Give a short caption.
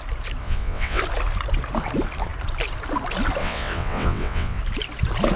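Water splashing, gurgling and trickling around a sea kayak's hull as it moves through calm sea: many small irregular splashes over a low steady rumble.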